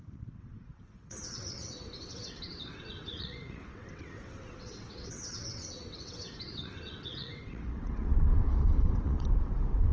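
A songbird singing two descending, warbling phrases a few seconds apart, starting suddenly about a second in, over a light outdoor background. Near the end a louder low rumble comes up.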